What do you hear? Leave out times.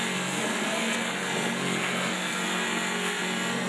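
Stainless-steel vibratory feeder running, a steady mechanical hum and hiss as coloured snack pellets shake down its tray.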